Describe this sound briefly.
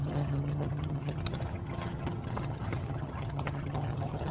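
Akabare chillies in lemon juice and spices simmering and bubbling in a nonstick frying pan as a wooden spoon stirs them, with a few light knocks of the spoon against the pan.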